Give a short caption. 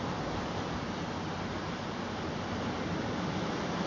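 Steady outdoor background noise, an even rumble and hiss.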